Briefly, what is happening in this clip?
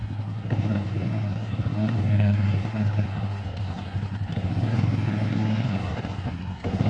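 Can-Am ATV engine working at low speed as the quad crawls over rock.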